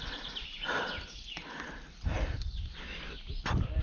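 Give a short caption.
A climber's hands and shoes knocking and scuffing against rock holds during a climb, in an irregular run of small knocks.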